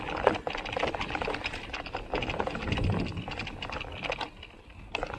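Electric mountain bike rattling down a rough dirt singletrack: a dense run of quick clicks and knocks from the bike and tyres over the bumpy ground, under a low rumble. It thins out and gets quieter about four and a half seconds in as the bike reaches smoother ground, with one last sharp click after.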